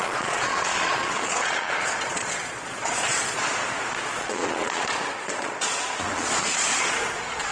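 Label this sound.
hockey puck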